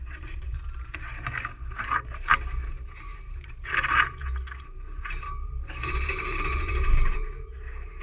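Scraping and rubbing against an off-road vehicle's body as it works along a trail: a run of uneven scrapes with two sharp ones about two and a half and three and a half seconds in and a longer, louder scrape near the middle of the second half, over a steady low rumble.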